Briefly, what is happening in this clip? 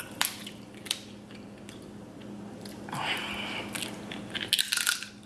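Snow crab leg shells cracking and snapping as they are broken apart by hand and the meat is pulled out, a close-up run of sharp, irregular clicks and cracks.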